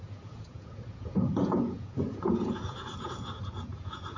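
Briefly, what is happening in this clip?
White plastic spoon stirring a thick mix of glue and pink paint in a plastic tub.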